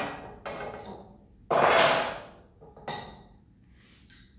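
Metal tools and steel drive parts knocking and clanking against a sterndrive lower-unit gearcase during disassembly. Sharp ringing knocks, one louder and longer clatter about two seconds in, and faint clicks near the end.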